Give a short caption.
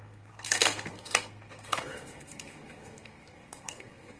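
Close-miked mukbang eating sounds.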